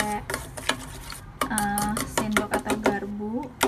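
Metal spoon beating eggs and sugar in a stainless steel bowl: a quick, uneven run of clinks as the spoon strikes the bowl.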